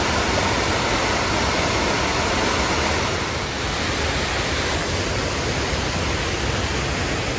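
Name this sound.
waterfall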